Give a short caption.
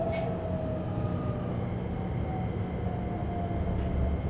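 Keikyu New 1000 series train's Toyo IGBT-VVVF inverter and traction motors whining as the train slows for a station, heard inside the passenger car over the steady rumble of the running gear.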